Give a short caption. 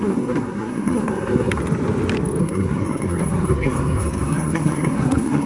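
O gauge model train's wheels rolling over the track: a steady rumble with light clicking that slowly fades.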